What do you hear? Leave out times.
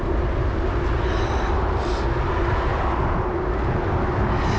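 Wind rumbling on a bicycle-mounted camera's microphone while riding along a tarmac road, with tyre and road noise and a steady hum underneath. Short ticks and rattles come scattered through it.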